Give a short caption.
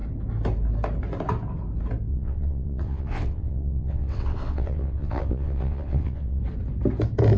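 Kraft cardboard mailer box being folded into shape by hand: a run of cardboard creasing, flap taps and scrapes on the table.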